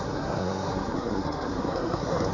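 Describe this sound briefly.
Cessna 208 Caravan's single Pratt & Whitney PT6A turboprop engine and propeller in flight, heard from inside the cockpit: a steady, loud drone with a held mid-pitched tone over rushing air noise.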